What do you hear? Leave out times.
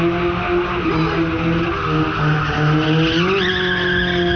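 Small pickup truck's engine held at high revs, with small dips and steps in pitch, while its spinning tyres squeal and smoke in a burnout.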